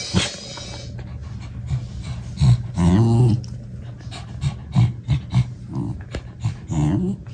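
Two dogs, a small black dog and a white fluffy dog, play-growling at each other with a low rumbling growl, broken by short vocal calls about three seconds in and again near the end.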